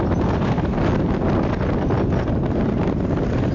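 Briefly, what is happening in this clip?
Wind buffeting the microphone held at the open side window of a minibus moving at road speed, mixed with steady road and engine noise.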